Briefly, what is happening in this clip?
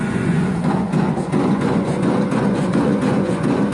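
Shark SBCC-24 card cutter running, its air-feed blower and drive motor giving a steady hum and hiss.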